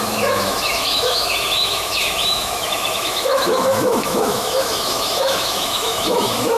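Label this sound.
barking animal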